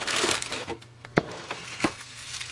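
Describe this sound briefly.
Clear plastic bag crinkling and rustling in irregular spurts as a small plastic toy boombox is worked out of it.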